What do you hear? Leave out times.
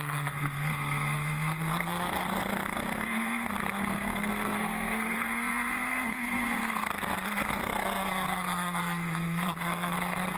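Radical SR4 race car's engine heard from on board, its note rising and falling in long sweeps several times as the car accelerates and slows around the track.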